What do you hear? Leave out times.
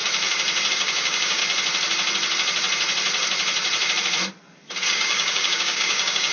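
Motor and gear train of a Meccano railway crane model running steadily, a whirring with a high whine, winding in the hoist rope as the hook is raised.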